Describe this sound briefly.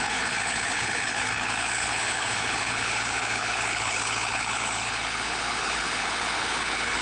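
Self-propelled crop sprayer's diesel engine running steadily at a distance as it drives across the field spraying.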